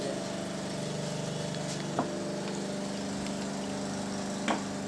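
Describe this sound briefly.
A small engine running steadily at an even pitch.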